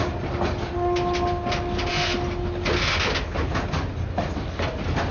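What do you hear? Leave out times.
Ballast hopper wagons rolling slowly past, their wheels knocking over the rail joints in a quick, irregular clatter.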